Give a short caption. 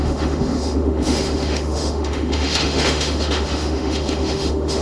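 Paper pages of a handmade journal being turned and smoothed by hand: soft paper rustling.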